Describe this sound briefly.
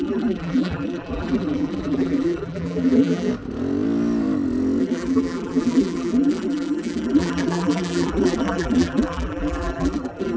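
Yamaha YZ250X two-stroke enduro dirt bike engine under way.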